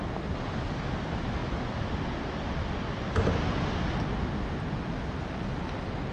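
Steady rush of the Kootenai River's falls pouring over rock close by, with one short knock a little over two and a half seconds in.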